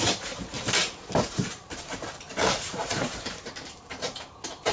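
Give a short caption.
Taped cardboard box being opened by hand: packing tape cut and pulled off and the cardboard flaps worked loose, heard as a run of short, irregular scraping and rustling strokes.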